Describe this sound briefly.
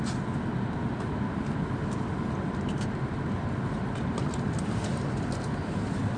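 Steady low running noise of an E5 series Shinkansen at speed, heard from inside the passenger cabin, with a faint steady whine and occasional light clicks.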